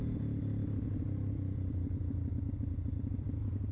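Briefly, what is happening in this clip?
Yamasaki 140 YX pit bike's single-cylinder four-stroke engine running under way, its pitch rising and falling with the throttle.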